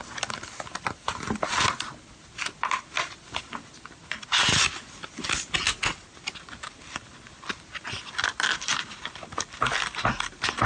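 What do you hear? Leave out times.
A sheet of white paper rustling and crinkling in irregular bursts as it is rolled into a tube by hand on a tabletop.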